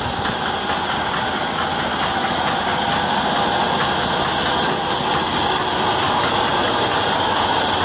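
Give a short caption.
Flour mill (chakki) running with a steady mechanical drone that grows gradually louder.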